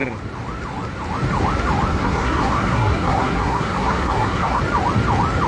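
A siren sounding in a fast rising-and-falling yelp, about three sweeps a second, starting faintly about half a second in and growing louder, over the steady hiss of heavy rain.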